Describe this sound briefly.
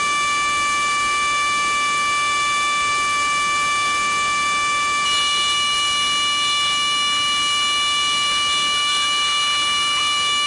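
Gas pressure washer running with a rotary surface cleaner on concrete: a steady high-pitched whine over the hiss of the spray, with no change in pitch.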